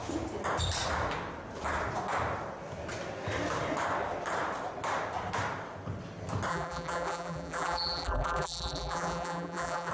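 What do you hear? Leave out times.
Table tennis rallies: balls clicking off bats and tables in quick, irregular clicks, from more than one table at once.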